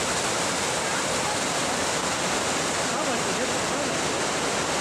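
Steady, loud rush of whitewater as a waterfall pours into a rocky pool.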